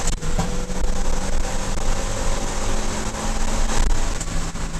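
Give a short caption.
Subaru WRX's turbocharged flat-four engine running hard at racing speed, heard from inside the cabin over road and wind noise.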